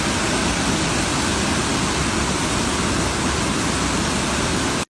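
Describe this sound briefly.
Steady, loud rush of a flooded, fast-running river's churning muddy water.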